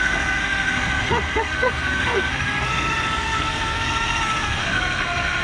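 Cordless drill running continuously through a right-angle drill attachment, a steady high whine, as it drives in a bolt fastening a stabilizer fin to an outboard motor.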